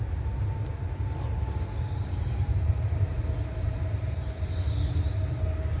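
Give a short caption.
Pesa Elf EN76 electric multiple unit approaching along the track over a steady low rumble.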